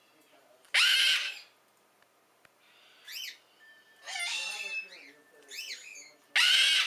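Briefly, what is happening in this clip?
Cockatoos calling, a Triton cockatoo responding to a bare-eyed cockatoo's calls with a bare-eyed cockatoo in the background.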